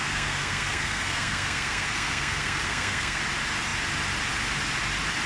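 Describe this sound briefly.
Water pouring steadily into a koi tank, a constant rushing splash, over a low steady hum.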